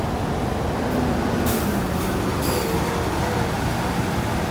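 Heavy diesel dump trucks driving past slowly on a dirt road: a steady low engine rumble with a faint engine drone. Two short hisses come about one and a half and two and a half seconds in.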